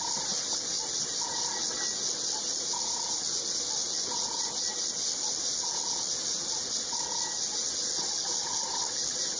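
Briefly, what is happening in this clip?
Steady, high-pitched chirring of insects in dry bush, unbroken throughout.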